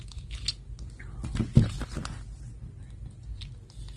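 Silicone suction cups of a squid-band fidget being pressed onto and peeled off a mirror: a few faint sharp pops and crackles, the loudest a little under two seconds in.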